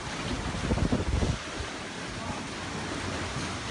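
Strong storm wind blowing steadily, a dense rushing noise, with a few low bumps about a second in.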